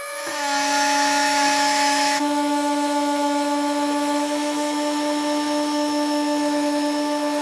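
Makita cordless random orbital sander running on a pine board, a steady motor whine with a sanding hiss. It gets louder and shifts in pitch about half a second in, then settles a little quieter from about two and a half seconds in.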